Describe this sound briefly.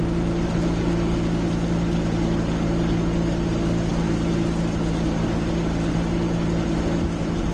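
Rotax 503 two-stroke twin-cylinder engine and pusher propeller of an Aerolite 103 ultralight, purring smoothly at steady low power while taxiing. The pitch holds level throughout, with no revving.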